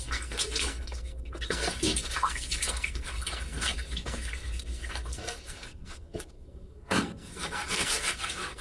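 Water sloshing and splashing as hands wash a whole raw chicken in a plastic basin. About six and a half seconds in, a cleaver chops down onto a bamboo cutting board with one loud, sharp knock, followed by a lighter one.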